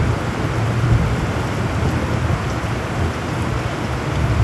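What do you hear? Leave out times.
Heavy rain falling steadily on puddled ground, an even hiss.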